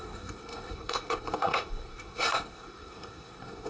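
A handful of light plastic clicks and taps as a stamp ink pad is handled, the loudest about two and a half seconds in.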